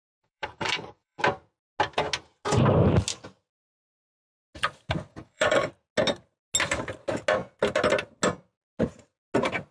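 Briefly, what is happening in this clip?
Metal hand tools clicking and knocking against a brass flare fitting as a gas line is tightened onto a propane cooktop's valve.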